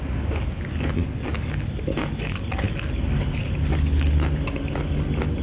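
Crunchy, flaky fried chicken crust crackling in many small sharp bits as fingers pick it apart and it is chewed. A low steady hum runs underneath, stronger from about halfway.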